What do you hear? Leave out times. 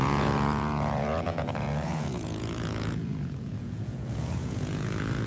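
Several pit bike engines racing past, revving up and down over and over, their pitch rising and falling as the bikes accelerate, shift and go by.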